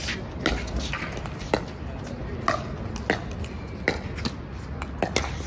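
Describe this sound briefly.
Doubles pickleball rally.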